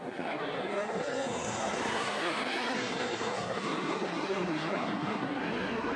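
Formation of four jet fighters flying overhead: a loud, steady jet-engine roar that swells in about half a second in, with a whooshing tone that slides down in pitch as they pass.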